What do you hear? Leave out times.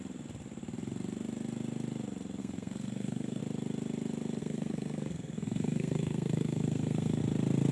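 Trail motorcycle engine at low speed, its revs rising and falling as the rider throttles over a rough plank bridge.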